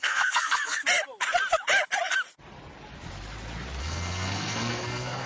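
A person's voice in rapid, excited bursts, cut off abruptly about two and a half seconds in. A Mercedes-Benz SUV's engine then revs up under load, its pitch rising steadily.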